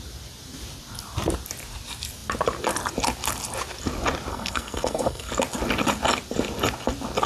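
Mouth sounds of chewing a big mouthful of kimchi fried rice with fried egg: irregular wet smacks and clicks that start about one and a half seconds in and come thicker toward the end.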